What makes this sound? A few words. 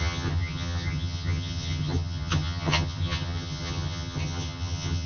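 goat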